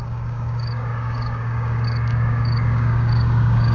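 A dirt bike engine running at steady low revs, growing steadily louder as it comes closer. Over it, a short high chirp repeats about every two-thirds of a second.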